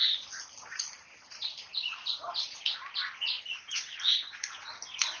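Small birds chirping, many short calls following one another.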